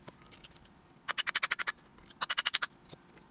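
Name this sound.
knife scraping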